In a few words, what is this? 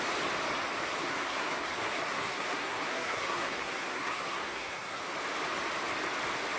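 audience applause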